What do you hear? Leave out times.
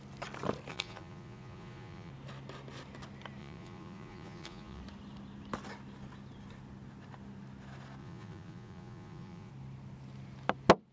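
Scattered crackles and rustles in dry leaf litter and twigs over a steady low hum.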